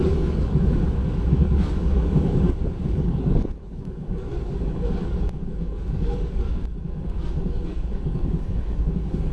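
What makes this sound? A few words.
freight train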